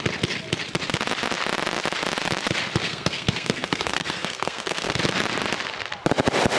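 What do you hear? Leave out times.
Fireworks display.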